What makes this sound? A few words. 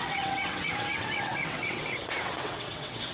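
bird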